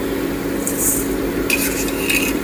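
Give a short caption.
Granulated sugar poured onto soft steamed sweet potato slices in a stainless steel bowl: a soft granular hiss that comes in a few short spurts. A steady low hum runs underneath.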